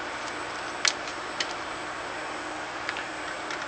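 A few small, sharp clicks and taps from handling the opened CD player's parts, over a steady background hiss with a thin high whine.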